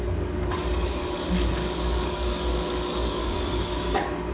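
Hydraulic brake booster's electric accumulator pump motor running for about three and a half seconds, a steady whirring hiss that starts with a click a little under a second in and cuts off near the end. It is recharging pressure while the brakes are bled with the pedal pumped.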